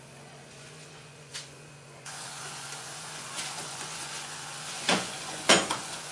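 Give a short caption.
Meat and chopped tomatoes sizzling as they fry in a saucepan, stirred with a wooden spoon that knocks against the pan again and again, sometimes in quick runs of taps.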